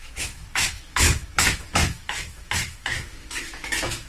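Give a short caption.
Sticky sourdough being scraped and worked on a kitchen worktop with a plastic dough scraper and hands.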